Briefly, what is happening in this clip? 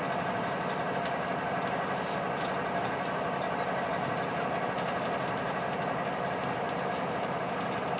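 Steady drone of a KiHa 183 series diesel railcar's engine and running gear, heard from inside the passenger car, with a few faint clicks.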